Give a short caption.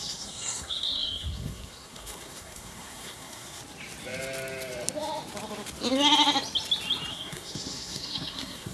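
Zwartbles lambs bleating: about five quavering bleats spread through.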